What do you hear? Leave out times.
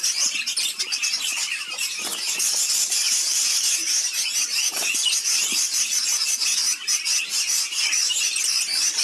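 Budgerigars chattering and warbling without a break, a dense high-pitched twittering.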